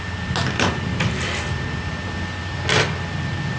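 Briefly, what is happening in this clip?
Plastic K'nex pieces clicking as rods are snapped into connectors and set down on a wooden table. The light clicks are scattered.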